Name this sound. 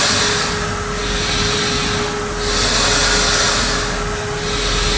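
breathing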